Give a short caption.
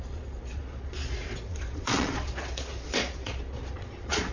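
Handling and cutting of a cardboard template: a quiet scraping bed over a low steady hum, broken by about five sharp clicks and knocks.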